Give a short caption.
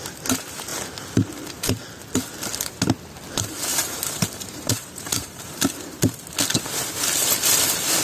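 Red-handled azuela (hatchet-adze) chopping suckers off the base of an olive trunk.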